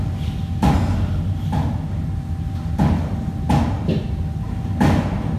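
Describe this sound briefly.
Irregular knocks and clatters of kitchen work, about a dozen spread unevenly through.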